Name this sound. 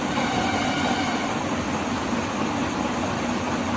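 horn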